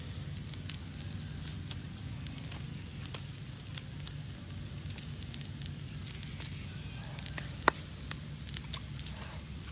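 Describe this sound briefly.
Charcoal fire crackling under skewered fish grilling over the coals.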